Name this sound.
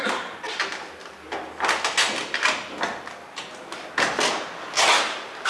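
scraping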